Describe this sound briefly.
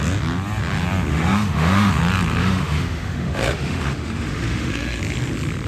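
Several motocross dirt bike engines revving up and dropping off as the bikes ride through a rutted practice track, their pitch rising and falling over and over.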